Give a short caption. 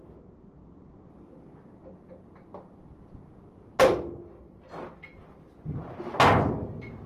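Blacksmith's hammer striking a hot twisted steel basket handle on an anvil.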